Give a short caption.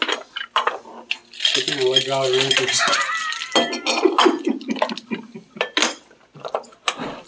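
Candy clattering and clinking against a clear candy jar as it is scooped out by hand, in many short rattles with stretches of rustling, and a voice briefly early on.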